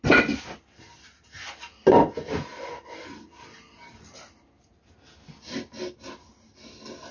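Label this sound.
handsaw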